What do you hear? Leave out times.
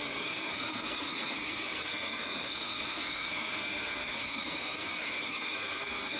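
Handheld power drill running steadily, its bit grinding into thick bottle glass under water held in a putty dam that keeps the glass from shattering.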